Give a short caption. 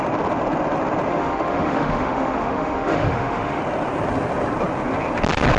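Dashcam recording from inside a moving car: steady road and engine noise.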